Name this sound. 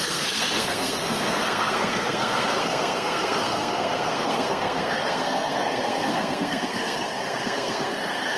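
steam train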